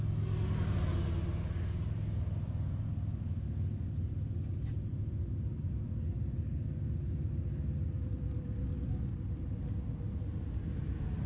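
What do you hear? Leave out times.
Vehicle engine running steadily under way, heard on board with wind and road rush; the engine note rises and falls a little, and a few brief swells of rushing noise come and go.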